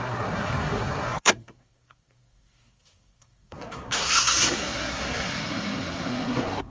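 A steady hiss broken by one sharp knock, then a quiet pause with a few faint clicks. A car engine is then started: a burst of starter noise, then the engine catching and revving with a rising pitch, cut off abruptly near the end.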